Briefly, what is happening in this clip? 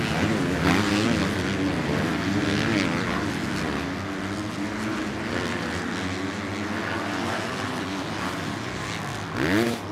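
Several MX2-class 250cc four-stroke motocross bikes racing, their engines revving up and falling away over and over as they work through the gears.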